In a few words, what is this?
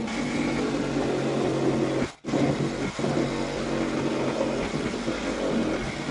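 reciprocating saw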